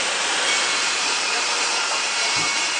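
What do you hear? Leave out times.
Bosch GTS 10 XC table saw running and crosscutting a wooden board.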